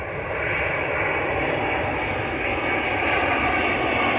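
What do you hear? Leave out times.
C-17 Globemaster III's four turbofan engines as it passes low overhead: a steady rushing noise with a high whine that grows louder as the aircraft comes closer.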